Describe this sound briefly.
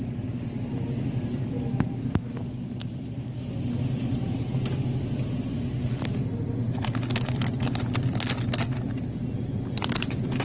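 Steady low hum of a supermarket's background.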